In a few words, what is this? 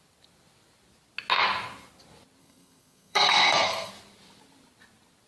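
whisk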